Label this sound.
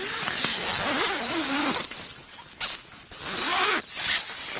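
zipper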